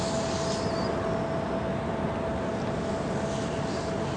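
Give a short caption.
A Fred Olsen cruise ship's engines and on-board machinery giving a steady low rumble with a constant mid-pitched hum as she moves slowly into port.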